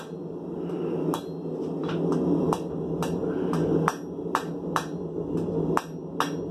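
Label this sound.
hammer on anvil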